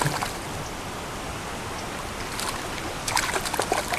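A hooked brook trout splashing at the surface of a pond as it is played on a line: several short splashes, more of them in the second half, over a light steady hiss.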